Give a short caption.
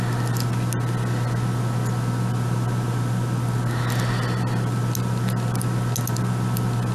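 A steady low hum runs throughout at an even level.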